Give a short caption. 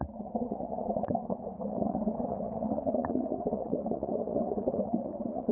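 Heated water from a pool pump's return hose gushing and splashing into the pool.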